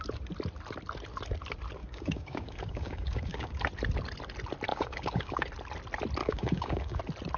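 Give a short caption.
Several Pyredane (Great Pyrenees × Great Dane) puppies lapping water from a tub: a continuous, irregular wet clatter of many tongues slapping and splashing the water.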